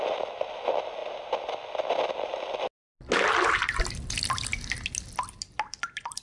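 A steady hiss for about three seconds that cuts off abruptly. Then a loud liquid splash, followed by scattered drips that thin out and fade.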